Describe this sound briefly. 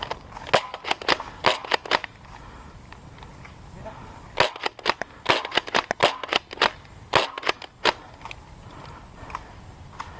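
Nerf blasters firing.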